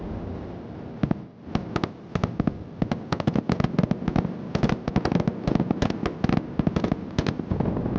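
Rapid, irregular small-arms gunfire from several rifles on a firing range: many sharp cracks a second, overlapping, for most of the clip. A low steady rumbling noise comes before it.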